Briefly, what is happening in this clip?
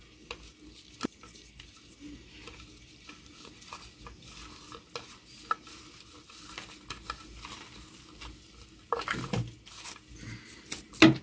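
Fresh broad beans being shelled by hand.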